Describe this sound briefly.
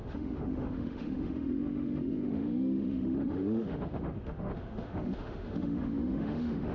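Sherco enduro dirt bike engine under way, revving up and down again and again with the throttle as the bike works along the trail.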